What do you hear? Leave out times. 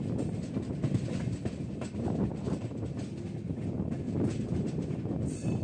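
Express train's passenger coaches rolling along the track, heard from an open coach doorway: a steady rumble of wheels on rail with a run of clicks and clatter as the wheels cross rail joints and points.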